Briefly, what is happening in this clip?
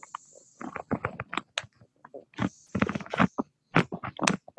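Irregular clicks, knocks and rustling handling noise picked up by an open microphone on a video call.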